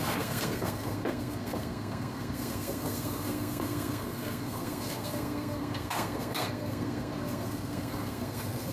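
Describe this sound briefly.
Steady hum of kitchen machinery with scattered knocks and clatters from off-camera handling.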